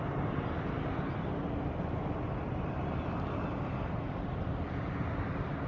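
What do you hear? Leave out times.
Inland motor cargo ship's diesel engine droning steadily across the water, a constant low hum with a rushing noise that swells a few times.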